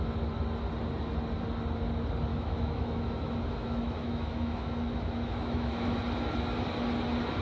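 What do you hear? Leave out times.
Tokyu 8500 series electric train running, heard from inside the passenger car.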